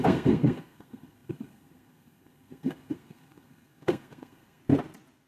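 Computer keyboard and mouse clicks: a handful of single sharp clicks spaced about a second apart, as a distance is typed in and confirmed in CAD software.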